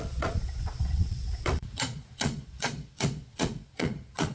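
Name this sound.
hammer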